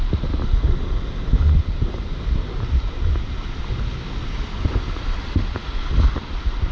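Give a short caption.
Small surf waves breaking and washing through shallow water, under a heavy, gusting low rumble of wind on the microphone.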